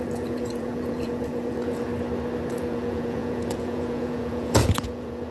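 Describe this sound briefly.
Bubblegum being chewed with wet, squishing mouth sounds, broken by sharp gum pops.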